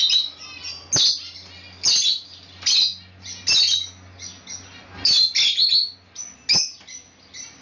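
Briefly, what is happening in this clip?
Fischer's lovebirds chirping and calling: high-pitched, shrill chirps coming in quick, irregular bursts, several calls overlapping.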